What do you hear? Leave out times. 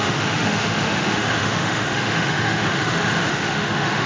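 Old Euclid R15 rear dump truck's Rolls-Royce diesel engine running as the truck drives slowly past, with other earthmoving machines working behind it.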